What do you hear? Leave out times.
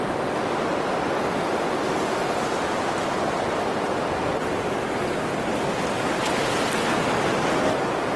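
Waterfall's steady rushing of falling water.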